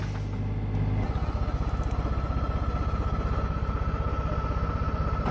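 Tractor engine running steadily with a rapid pulse, driving a hydraulic tree shaker. A thin steady whine joins about a second in, and the sound cuts off abruptly at the end.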